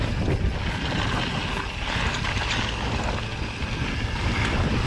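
Mountain bike rolling down a loose gravel trail: tyres crunching over the stones and the bike rattling, with wind buffeting the camera microphone.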